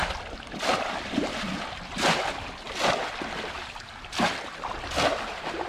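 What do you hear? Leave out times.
Bamboo polo cone traps being plunged again and again into shallow floodwater, each stroke a sharp splash.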